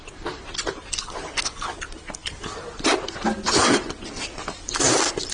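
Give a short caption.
Close-up eating: crisp crunchy bites and chewing.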